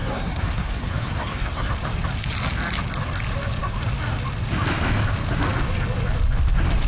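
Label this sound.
duck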